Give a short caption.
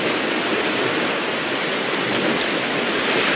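Soft waves washing onto a sandy beach.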